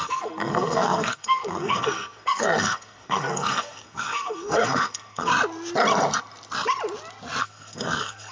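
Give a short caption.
Blue nose pit bull growling and barking in repeated short bursts while tugging hard at a hanging rope.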